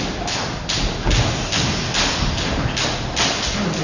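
Steady run of sharp thuds in a boxing gym, evenly spaced at about two and a half a second, each trailing off in a short echo.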